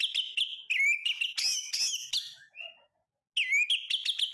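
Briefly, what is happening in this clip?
White-rumped shama (murai batu) singing hard, running through its repertoire: loud whistled phrases of rapid repeated notes, one after another with only brief pauses.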